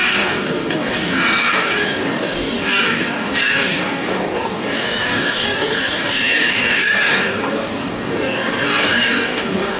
Soundscapes > Indoors
Children shouting in a supermarket
A very young child cries and screams, and his big sister echoes him.